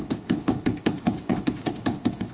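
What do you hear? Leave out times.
A stipple brush dabbing rust effect paste onto an embossed cardboard page.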